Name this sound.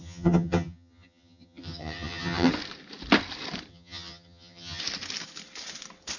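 plastic wrap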